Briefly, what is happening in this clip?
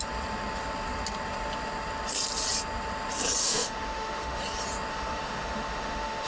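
Someone eating noodles with chopsticks from a metal tray: a few light clicks early on.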